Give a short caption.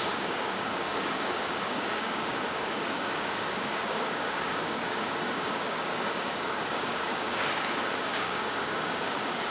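Freight train rolling past: a steady rushing rumble of the cars on the rails.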